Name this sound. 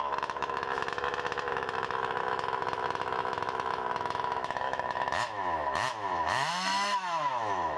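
RC buggy engine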